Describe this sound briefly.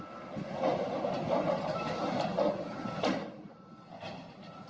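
Dump truck tipping its load: loose rock and soil sliding and clattering out of the raised steel bed, with many sharp knocks of stones falling, over the noise of the truck at work.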